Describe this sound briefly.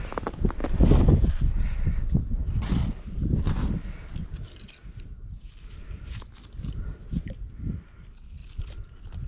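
Handling noise of ice fishing in snow: an ice skimmer scraping and knocking slush out of a fishing hole and snow crunching, over low wind rumble on the microphone.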